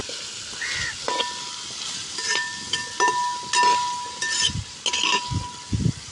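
A perforated metal spatula stirring shallots and sliced onions in a large metal pan, knocking and scraping against the pan. Each knock sets the pan ringing briefly with a clear tone, several times a second or so apart.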